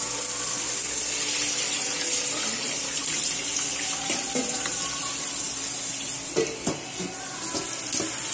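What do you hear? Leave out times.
Kitchen tap running into a stainless-steel sink as mussels are rinsed, the water splashing steadily.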